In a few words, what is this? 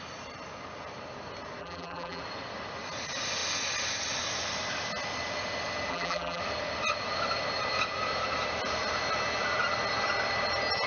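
train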